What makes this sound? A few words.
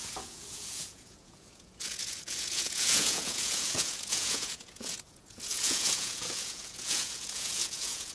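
plastic bag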